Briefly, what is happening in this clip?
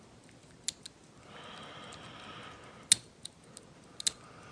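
Steel hook pick and tension wrench working the pins of a six-pin brass ERA euro cylinder: scattered sharp metallic clicks and taps.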